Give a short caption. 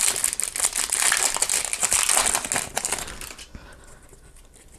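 Foil wrapper of a 2003-04 Topps Traded & Rookies hockey card pack being torn open and crinkled by hand.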